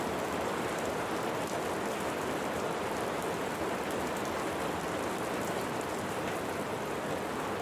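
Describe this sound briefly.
Steady soft rain: an even hiss with a light patter of drops.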